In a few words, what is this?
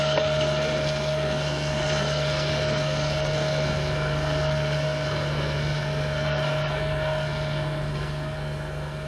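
motorbike engine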